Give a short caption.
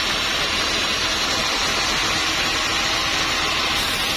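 Band sawmill blade sawing lengthwise through a dry teak log: a steady, even sawing noise that does not let up, over the low hum of the mill's drive.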